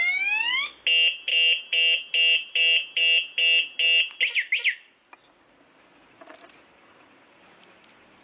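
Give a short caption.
Cheap Chinese 12 V motorcycle alarm siren (Master Racing, rated 125 dB) running through its tone cycle: a steady warble, a pause, rapid pulsing beeps, quick falling sweeps, another warble, two long rising whoops.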